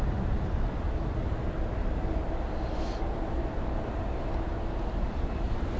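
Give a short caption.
Wind rushing over the microphone of a moving bicycle, a low, uneven rumble, with a faint steady hum underneath.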